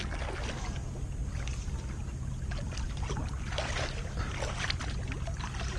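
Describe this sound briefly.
Irregular splashing of a hooked bullhuss thrashing at the surface beside the kayak, over a steady low rumble.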